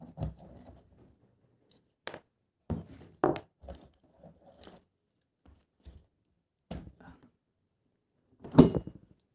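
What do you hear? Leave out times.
Screwdriver backing the screws out of a speaker box's amplifier panel, with irregular small clicks, scrapes and handling noises and a few sharp knocks.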